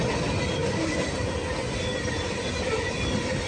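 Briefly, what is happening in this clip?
Freight train cars (tank cars and boxcars) rolling past close by: steady rumble and clatter of steel wheels over the rail joints, with a thin steady ringing from the wheels on the rail.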